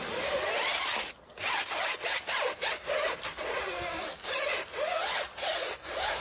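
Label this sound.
brush scrubbing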